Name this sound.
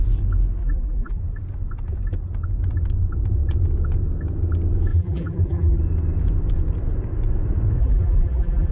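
car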